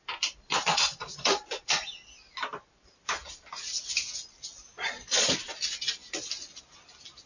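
Irregular clicks, metal knocks and rustling as the rear wheel, axle and brake of a Nicolai Saturn 16 e-MTB are handled and seated in the frame.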